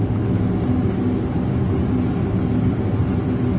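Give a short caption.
Steady low background hum and rumble with a few faint constant tones, no distinct events.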